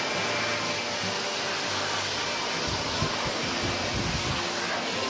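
Electric blower running steadily, blowing air into a split-type air conditioner's indoor unit to dry it after washing. Irregular low bumps and rumbles join in from about halfway through.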